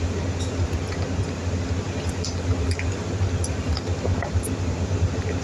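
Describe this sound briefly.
Scattered light clinks and taps of a metal spoon and fingers against a ceramic dinner plate during a meal, a dozen or so.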